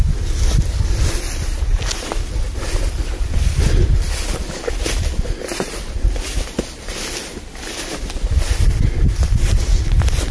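Wind buffeting the microphone in an uneven low rumble that swells and fades, with footsteps on dry cut grass.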